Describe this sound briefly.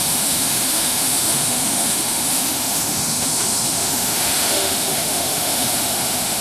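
Steady, loud hiss of a fire hose's water jet spraying onto a burnt-out scooter, with steam coming off the doused wreck.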